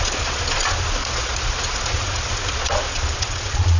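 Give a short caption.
Mountain stream water running: a steady hiss with scattered small splashes and drips, over a low rumble.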